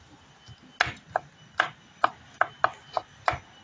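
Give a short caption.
Kitchen knife chopping on a wooden cutting board.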